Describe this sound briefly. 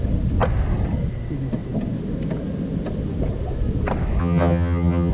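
Wind buffeting the microphone on an open fishing boat, a steady uneven low rumble, with a few sharp light clicks and knocks scattered through it.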